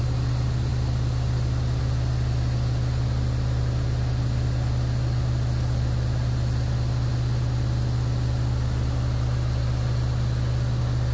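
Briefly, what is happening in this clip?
Steady drone of the PJC-2 Harlow's Warner Super Scarab radial engine and propeller in cruise flight, heard inside the cabin.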